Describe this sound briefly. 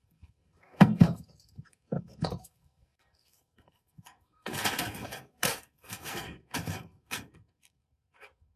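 Heavy thumps and scraping of an old steel refrigerator cabinet being tilted and walked across the ground.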